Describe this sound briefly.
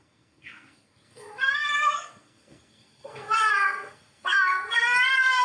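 Recorded cat meows played through a speaker.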